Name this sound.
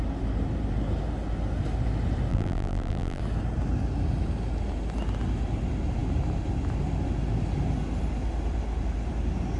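boat engine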